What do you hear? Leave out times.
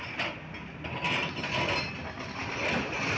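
Manitou TLB 844S backhoe loader's diesel engine running while its arm breaks down brick walls: repeated knocks and crashes of falling masonry, bamboo and metal sheeting, with several heavier collapses along the way.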